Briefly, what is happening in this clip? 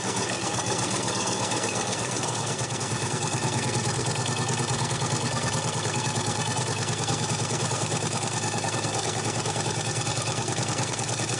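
Markie 1:10 scale live-steam plough engine model running steadily, its cylinder and motion giving a fast, even mechanical beat with clatter.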